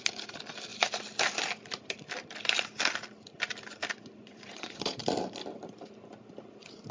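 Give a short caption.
Plastic blister pack crackling and crinkling as it is pried off its cardboard backing by hand.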